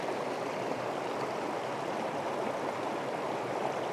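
Small stream running over a shallow, rocky riffle: a steady, even rush of water.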